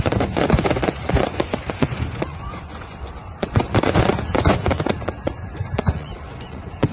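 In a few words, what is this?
fireworks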